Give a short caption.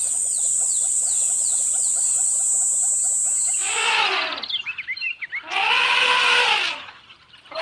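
Grassland ambience of steady, high insect buzzing with many short bird chirps, changing abruptly a few times.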